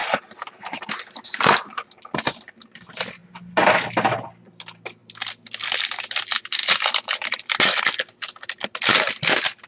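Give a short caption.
A sealed Black Gold trading-card box being torn open by hand: irregular tearing, crinkling and rustling of its wrapping and cardboard, in uneven bursts.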